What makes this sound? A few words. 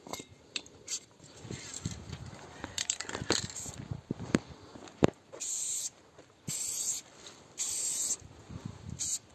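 spray can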